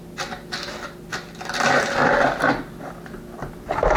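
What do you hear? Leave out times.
Chainsaw parts handled on a wooden table.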